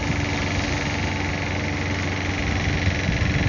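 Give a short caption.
Steady drone of a distant boat engine across the harbour.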